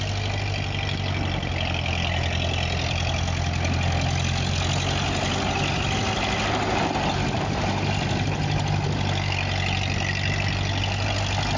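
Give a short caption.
1948 Ford 8N tractor's four-cylinder flathead engine running steadily at low speed while the tractor is driven.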